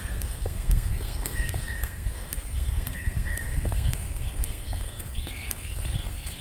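Small birds calling faintly: one repeats a short arched note of the same pitch several times in the first half, while others chirp higher and more scattered, over a low rumble.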